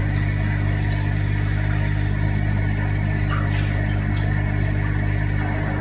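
Aquarium pump humming steadily at a low pitch, with a faint click about three and a half seconds in.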